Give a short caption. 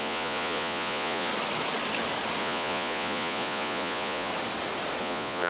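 Running water of a gorge stream flowing over a rocky bed: a steady, even rushing hiss.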